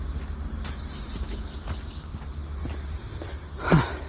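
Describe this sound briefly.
Footsteps on dry leaf litter and bamboo-pole steps along a jungle trail.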